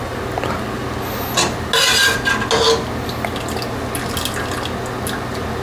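Metal slotted spoon clattering against a dish a few times about two seconds in, one knock leaving a brief ringing note, then only quiet room tone.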